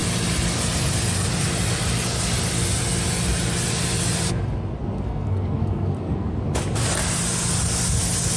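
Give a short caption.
Pressure washer jet spraying a carpeted minivan floor mat: a steady hiss with a low hum underneath.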